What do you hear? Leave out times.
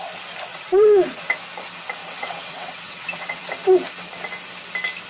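Pork neck, mushrooms and vegetables sizzling steadily on a round tabletop grill pan.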